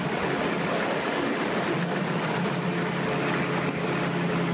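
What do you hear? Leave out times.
Ultralight aircraft's engine and propeller running steadily in flight, heard from inside the cockpit. The engine note shifts in pitch a few times.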